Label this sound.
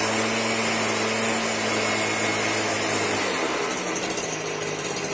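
mist blower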